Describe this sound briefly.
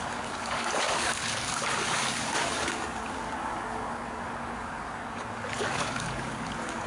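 Water splashing and sloshing as a swimmer moves through a pool.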